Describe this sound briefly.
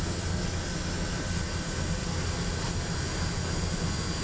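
Britten-Norman Trislander's three piston engines and propellers droning inside the cabin, loud and steady.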